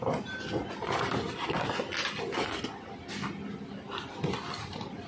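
Sheets of paper rustling and crinkling as they are handled and flexed by hand, in a run of short, irregular rustles.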